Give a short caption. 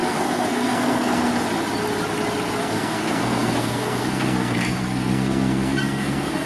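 Heavy dump truck's diesel engine running, its pitch rising and falling as the revs change.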